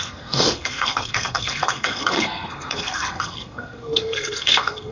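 A spoon stirring curd in a steel bowl, with irregular light clicks and taps of the spoon against the metal as the raita is mixed.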